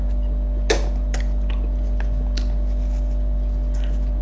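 Wet mouth clicks and lip smacks from licking ice cream off a wafer cone, about half a dozen scattered short clicks with the loudest about half a second in, over a steady low hum.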